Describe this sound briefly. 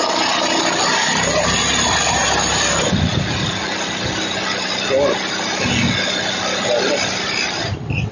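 Sewing machine running fast while stitching machine embroidery, a rapid needle clatter over a steady hum.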